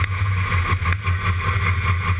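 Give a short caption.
1966 Dodge Dart's engine heard from behind the exhaust, idling with a steady low rumble.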